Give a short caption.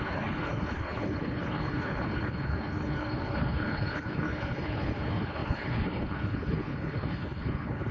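Aircraft engines running loud and steady: a constant rumble with several steady whining tones over it.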